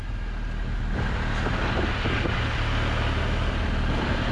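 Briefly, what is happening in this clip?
Triumph Tiger Explorer 1200's three-cylinder engine running with a steady low rumble as the motorcycle rides at town speed, heard from on the bike.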